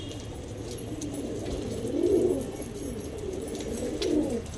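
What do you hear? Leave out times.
Domestic pigeons cooing.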